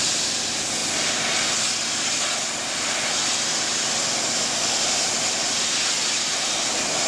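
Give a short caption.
Densin high-pressure washer's water jet spraying hard onto steel grating: a loud, steady hiss.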